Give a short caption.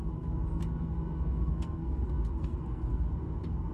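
Airliner cabin noise while taxiing: a steady low rumble with an even engine hum that comes and goes in strength.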